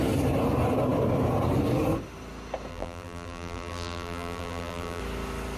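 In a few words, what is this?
gas torch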